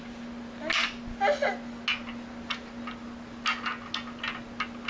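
Wooden beads clacking on the wire loops and wooden base of a toddler's bead maze toy as they are pushed around: one sharp clack about a second in, then a string of lighter, irregular clicks.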